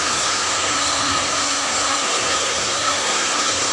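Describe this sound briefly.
Handheld hair dryer running steadily as hair is blow-dried: an even rush of air with a steady whine in it.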